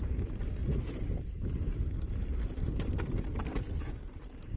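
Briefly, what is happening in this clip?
Mountain bike descending a rocky downhill trail: tyres rumbling and crunching over stones, with frequent knocks and rattles from the bike, and wind on the camera's microphone.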